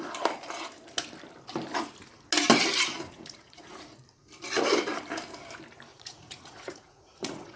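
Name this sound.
spoon and pot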